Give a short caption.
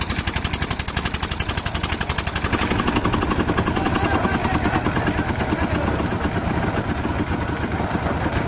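Concrete mixer's engine running steadily with a fast, even beat, its drum turning.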